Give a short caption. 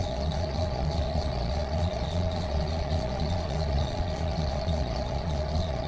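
Motor-driven potter's wheel running steadily, a constant mid-pitched whine over a low rumble.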